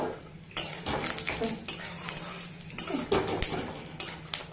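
Metal spatula scraping and knocking against a kadai while stirring peanuts frying in oil, a string of irregular clicks and taps.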